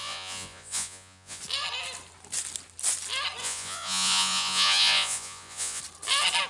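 A flock of white domestic geese honking in repeated bouts of overlapping calls, loudest about halfway through.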